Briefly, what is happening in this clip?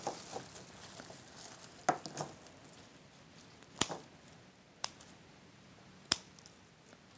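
Floristry scissors snipping woody berried stems.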